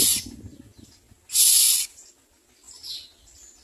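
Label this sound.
bird chicks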